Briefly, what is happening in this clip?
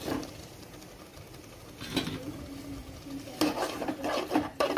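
A spatula stirring and scraping potato curry in a metal pot, in irregular strokes.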